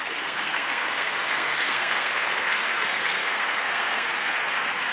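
Audience applauding steadily, the clapping swelling up just as it begins and then holding even.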